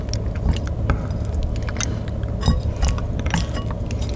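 Scattered light clicks and taps of chopsticks against a bowl as food is picked through, with quiet chewing.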